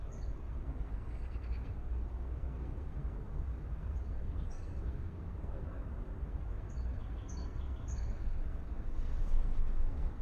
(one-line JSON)
{"title": "Vestaweg, Binckhorst, Den Haag The Netherlands - Vestaweg", "date": "2012-02-28 12:11:00", "description": "Housing area between busy Binckhorstlaan and cemetery. Voice, birds. Soundfield Mic (Blumlein decode from Bformat) Binckhorst Mapping Project", "latitude": "52.07", "longitude": "4.34", "altitude": "2", "timezone": "Europe/Amsterdam"}